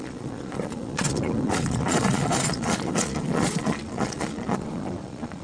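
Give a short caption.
Footsteps crunching and scraping on loose stony, gravelly ground, with irregular sharp clicks of stones underfoot. A faint steady low hum runs underneath.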